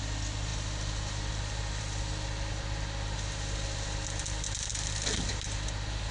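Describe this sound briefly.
Caterpillar 304 mini excavator's diesel engine running steadily.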